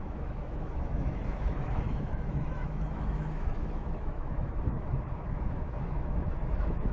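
Steady driving noise of a car on the road: low tyre and road rumble with a faint engine hum, heard from inside the car through a dashcam.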